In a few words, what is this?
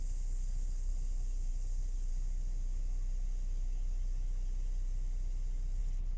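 rumble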